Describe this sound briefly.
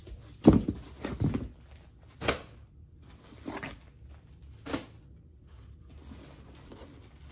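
Rummaging through a cardboard shipping box: plastic-wrapped packages rustle and crinkle, with scattered knocks against the cardboard.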